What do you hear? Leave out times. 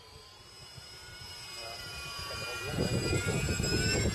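Twin electric motors and propellers of a Durafly Bf 110 RC model plane whining in flight, several faint tones gliding up and down in pitch as it passes and turns.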